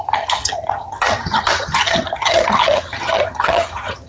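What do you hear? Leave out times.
Labrador retriever chewing a hard, iced bone-shaped dog-biscuit cookie: a run of faint, irregular crunches.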